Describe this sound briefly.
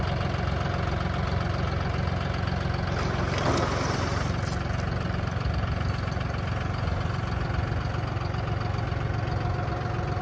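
John Deere 5045E tractor's three-cylinder diesel engine running steadily.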